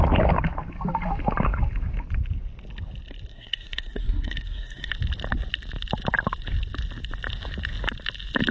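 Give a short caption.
Muffled underwater sloshing and gurgling from an action camera held underwater.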